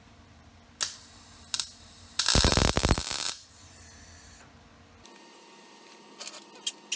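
MIG welder tacking horseshoe steel: two short arc blips, then about a second of loud, steady crackling arc around two and a half seconds in. A few faint clicks follow near the end.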